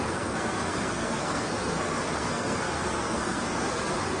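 Mountain creek (the Zigzag River) rushing steadily over rocks, running high with snowmelt.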